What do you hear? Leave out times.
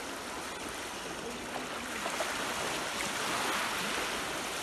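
Small waves breaking and washing up the shore close by, a steady rush of surf.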